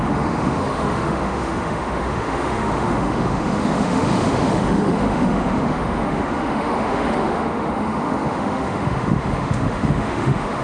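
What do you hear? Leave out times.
Road traffic going by close at hand.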